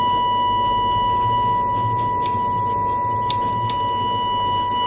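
Steady 1 kHz test tone, slightly impure, from the FUP1A radio test set's built-in audio generator, heard through its speaker as the unit first comes to life on a slowly raised mains voltage. A few faint clicks come from the controls being handled.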